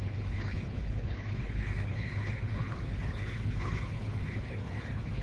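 A bird calling over and over in short arched notes, roughly two a second, over a steady low rumble.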